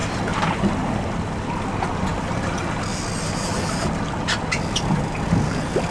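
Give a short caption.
Boat's outboard motor running steadily at idle, with wind buffeting the microphone.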